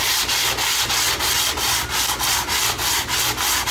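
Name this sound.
sandpaper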